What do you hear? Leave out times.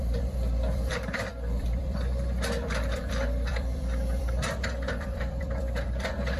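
Hitachi ZX110 excavator's diesel engine running steadily with a constant whine, while the steel bucket teeth scrape and dig through wet soil and roots, giving many short knocks and rattles.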